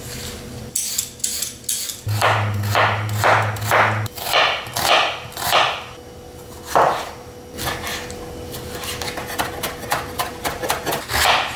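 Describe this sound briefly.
Kitchen knife chopping vegetables on a wooden cutting board in irregular sharp strokes.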